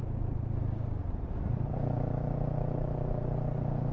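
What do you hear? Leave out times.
Kawasaki Versys 650's parallel-twin engine running under way. Its pitch climbs as it accelerates and drops back several times with gear changes and roll-offs of the throttle.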